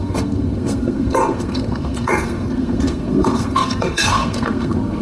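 Metal spoon clinking against a stainless-steel rice bowl while eating: about five short, sharp clinks spaced irregularly, roughly a second apart.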